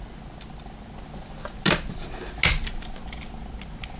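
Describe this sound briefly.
Handling of a plastic CD jewel case: a disc pressed back onto its hub and the case closed.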